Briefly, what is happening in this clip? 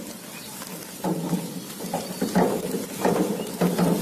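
Dry wheat stubble and straw crunching and crackling under the wheels and feet as a wheeled threshing machine is pushed and dragged through the field, with scattered knocks and rattles from the machine.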